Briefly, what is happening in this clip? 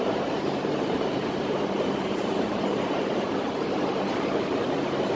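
E6 series Shinkansen creeping slowly up to a stationary E5 series train with a steady low hum.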